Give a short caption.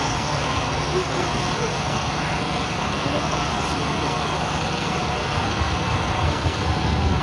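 Fire truck's diesel engine idling steadily. Voices murmur in the background.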